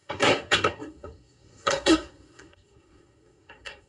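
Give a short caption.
Irregular knocks and clanks of metal parts and tools being handled and fitted onto a bumper.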